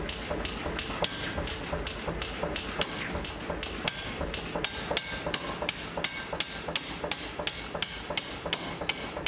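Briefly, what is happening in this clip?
Mechanical power hammer's ram striking a spring-loaded forging die on a red-hot billet, in a steady run of rapid metal-on-metal blows. The newly made die is being tested.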